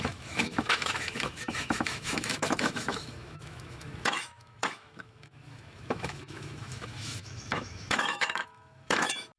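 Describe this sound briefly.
A cleaver scraping the scales off a dried salted fish on a wooden chopping board, in repeated dry, crackling strokes with clinks of the blade.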